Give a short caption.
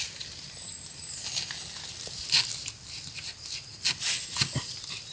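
Dry bamboo leaf litter crackling and rustling as a bamboo shoot is worked loose at the base of a bamboo clump, with a few short sharp cracks scattered through.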